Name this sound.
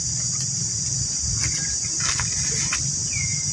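insects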